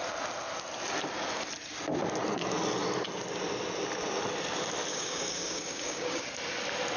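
Garden hose spraying water onto a car's painted body panel and rear window: a steady hissing spray with water pattering on the metal and glass, coming on abruptly.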